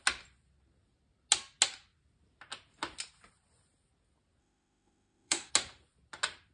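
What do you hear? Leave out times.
Torque wrench clicking as connecting-rod bolts are torqued to 50 ft-lb.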